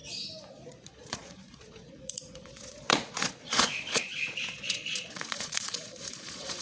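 Plastic parcel wrapping and bubble wrap crinkling and tearing as a small parcel is torn open by hand, with a few sharp rips between about three and four seconds in, then steady crackling.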